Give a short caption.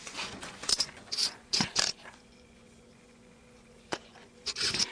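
Close rustling and clicking handling noises in two irregular clusters of short bursts, with a quieter gap between them.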